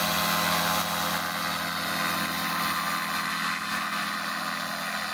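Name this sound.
paramotor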